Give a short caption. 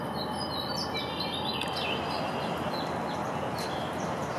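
Small birds chirping in short, repeated bursts over a steady hiss.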